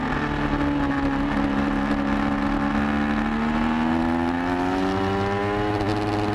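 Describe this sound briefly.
Motorcycle engine under way, its pitch rising and falling as the rider works the throttle and gears through corners.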